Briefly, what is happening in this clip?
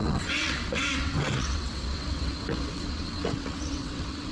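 A duck quacking, among light knocks and rustling from woven nest baskets being handled. A small bird gives a short falling chirp late on.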